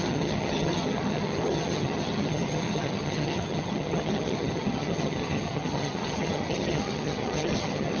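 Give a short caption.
Passenger train running along the track, heard from on board: a steady rumble and clatter of the wheels on the rails, with many small clicks throughout.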